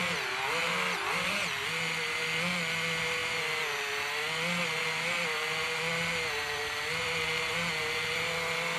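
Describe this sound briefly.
DJI FPV drone's motors and propellers whining steadily, the pitch wobbling up and down as the throttle changes.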